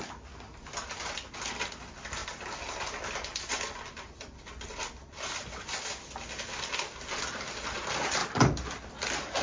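Paper wrapping and a shopping bag rustling and crinkling as wrapped items are pulled out of the bag and unwrapped, with a heavier thump about eight and a half seconds in.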